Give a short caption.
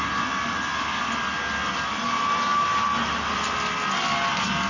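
Steady drone of heavy machinery working outside, with a few held whining tones over a low hum.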